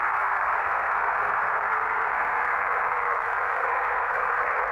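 Steady hiss of an open air-to-ground radio channel between transmissions, thin and band-limited like the radio voices, with a faint steady tone underneath.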